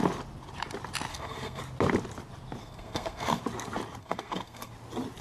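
Cardboard shipping box being pulled open by hand, its flaps tearing and rustling in irregular crackles, with a sharp snap about one and a half seconds in.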